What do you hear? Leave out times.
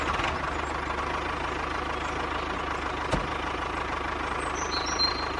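Remote-controlled model tractor running steadily as it pulls a loaded-looking trolley over sand: an even engine-like drone with a held tone and no change in speed, with a few short high chirps scattered through.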